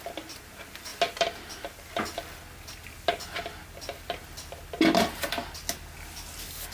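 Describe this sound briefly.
Handling noises as a poured canvas is held by its edges and tilted on a round stand: scattered light clicks and taps.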